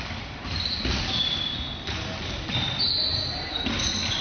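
Indoor football shoes squeaking on a sports-hall floor during play: several short, high squeaks at slightly different pitches, over knocks of the ball and feet and players' calls in the hall.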